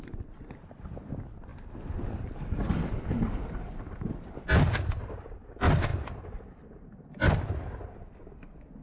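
Shotgun fired three times at a chukar, the shots about a second and a second and a half apart.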